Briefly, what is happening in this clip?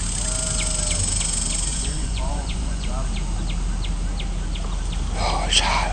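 Outdoor ambience with a steady low hum and a faint high hiss.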